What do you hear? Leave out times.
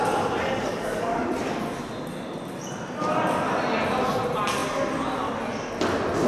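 Table tennis balls clicking off bats and tables in a busy hall, irregular hits from several tables at once, over a background of indistinct chatter.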